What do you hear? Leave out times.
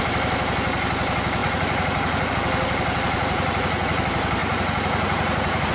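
Band sawmill running steadily, its bandsaw blade cutting lengthwise through a large log of red bayur (Pterospermum) wood, with a continuous dense machine noise.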